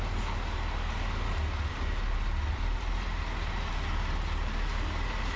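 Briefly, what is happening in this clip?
Isuzu medium-duty truck's diesel engine running steadily as the truck creeps forward.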